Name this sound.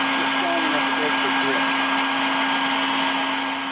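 vacuum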